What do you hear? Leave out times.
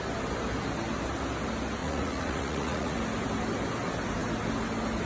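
Steady hiss and hum of a PET bottle recycling line's machinery running: motors, blowers and washing equipment, with a low hum that shifts slightly now and then.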